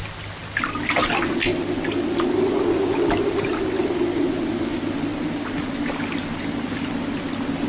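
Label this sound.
water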